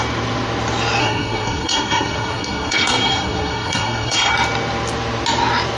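A metal utensil clinking against the rim of a pot about five times, roughly a second apart, each clink ringing briefly, as pieces of lamb brain are turned in a wet marinade.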